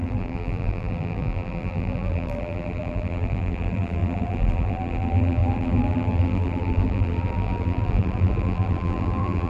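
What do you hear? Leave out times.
Inside a Toei 5500 series subway car.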